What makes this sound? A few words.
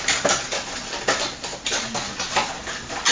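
card packs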